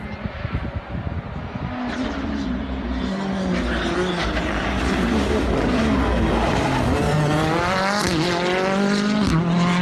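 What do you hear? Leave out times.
Rally car's engine at full throttle, coming closer with a drop in pitch at each upshift and a steady high note as it passes close by. After a sudden break the car is heard further off, the engine note rising and falling through gear changes.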